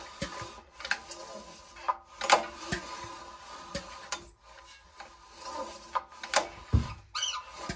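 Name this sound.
pull-start cord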